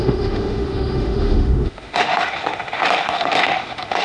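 Steady low hum of a car interior for about two seconds, then ice cubes rattling and clinking inside a plastic iced-latte cup as it is shaken to mix the drink.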